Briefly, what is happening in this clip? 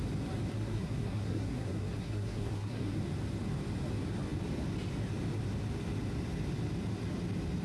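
Steady drone of a Boeing 737-700's CFM56 turbofan engines heard inside the cabin on approach: an even rushing noise over a low hum.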